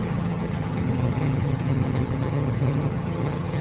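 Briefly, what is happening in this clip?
Transit bus engine and driveline running while the bus is under way, heard from inside. A steady low drone sits under a whine that rises and drops back several times, holds a level pitch for a while.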